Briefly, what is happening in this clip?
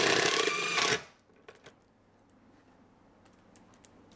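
Cordless power driver running bolts into the backrest bracket of a chair seat.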